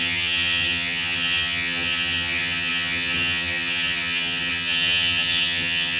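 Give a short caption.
Electric hair clippers buzzing steadily while cutting hair around the sides and neck.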